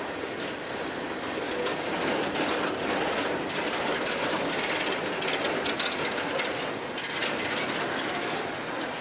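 Coal train cars rolling past: steel wheels on the rails make a steady rolling din with irregular clacks and knocks from the trucks and rail joints.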